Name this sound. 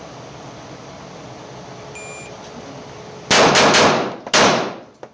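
pistol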